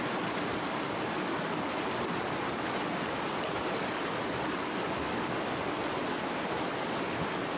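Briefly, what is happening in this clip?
Shallow river water running steadily, a constant rush.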